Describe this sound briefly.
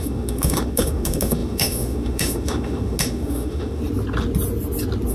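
Laptop keyboard being typed on: faint, irregular key clicks.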